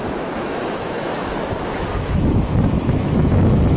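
Rough surf breaking and washing over rocks, with wind buffeting the microphone; the sound grows louder and deeper about halfway through.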